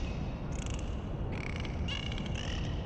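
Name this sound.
animal calls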